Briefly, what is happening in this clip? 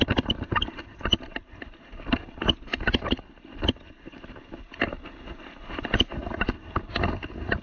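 Mountain bike riding over a dirt and gravel trail: the bike rattles and knocks irregularly over bumps as the tyres roll on the dirt, with wind rumbling on the handlebar-mounted camera.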